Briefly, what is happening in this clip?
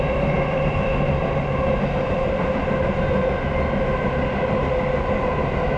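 Ride noise inside a moving electric train: a steady rumble of wheels on rails, with a whine that slowly falls in pitch.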